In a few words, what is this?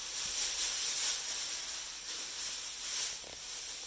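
plastic bag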